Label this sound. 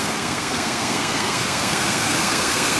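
river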